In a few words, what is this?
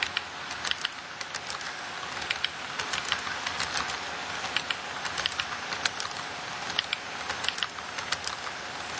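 model train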